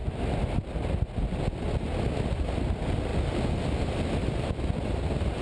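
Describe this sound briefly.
Wind rushing over an externally mounted camera on a City-EL electric microcar driving at speed, with tyre noise on asphalt.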